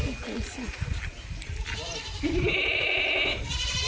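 A goat bleating once: a long, wavering bleat starting about two and a half seconds in and lasting about a second.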